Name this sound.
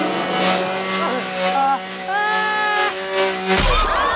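chainsaw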